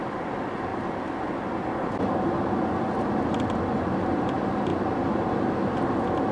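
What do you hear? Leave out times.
Steady road noise inside a moving car, mostly tyre and engine noise at cruising speed.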